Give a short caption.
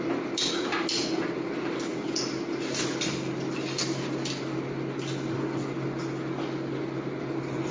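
Crispy fried chicken being bitten and chewed close to the microphone.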